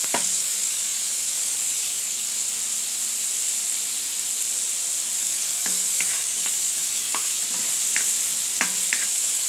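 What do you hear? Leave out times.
Hot oil sizzling steadily under whole galunggong (round scad) frying in a pan and onion, garlic and tomato sautéing in a wok.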